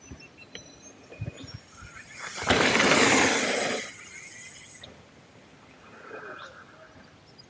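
Mountain bike riding down a dusty dirt trail: scattered small clicks and rattles, with one loud rush of noise about two and a half seconds in that lasts just over a second before fading.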